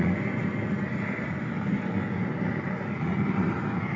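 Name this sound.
gas torch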